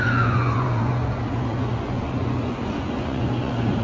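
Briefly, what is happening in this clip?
Tokyo Metro Hanzomon Line electric train pulling away from the platform.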